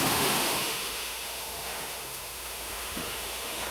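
Small waves washing on a calm sea shore, with wind. A louder swell of wash at the start fades within about a second to a steady, quieter hiss.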